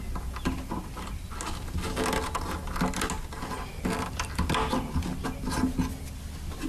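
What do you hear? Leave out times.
Hands working a rubber grommet into a painted motorcycle body panel and handling the panel: irregular rubbing, rustling and small clicks.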